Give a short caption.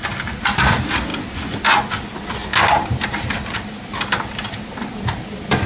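Plastic clicks and knocks from a Fujitsu Siemens Amilo Pro V3515 laptop's top case as it is pressed down and snapped into place on the base. There are a handful of short, sharp clicks at irregular intervals.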